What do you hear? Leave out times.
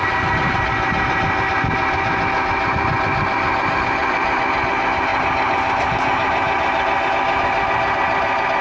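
12-volt DC motor and reduction gearbox whining steadily as it turns a screw drive that raises a chicken coop door.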